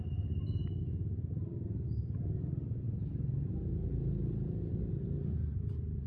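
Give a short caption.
Steady low outdoor rumble with a few short high chirps.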